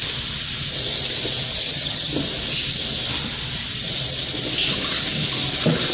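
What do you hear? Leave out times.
Kitchen tap running steadily into a bowl as cut raw chicken pieces are rinsed under it, with a few faint knocks of the bowl and pieces along the way.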